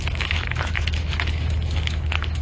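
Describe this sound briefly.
Outdoor handheld phone recording: a steady low rumble with many irregular crackles and clicks over it.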